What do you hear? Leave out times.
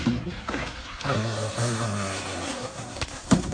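Bathwater splashing hard in a tub as a cat tumbles off the rim into the water.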